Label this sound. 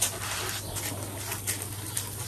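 dog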